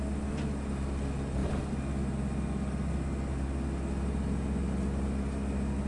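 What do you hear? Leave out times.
Diesel engine and Allison automatic gearbox of a Dennis Dart single-deck bus, heard from inside the saloon while the bus is under way.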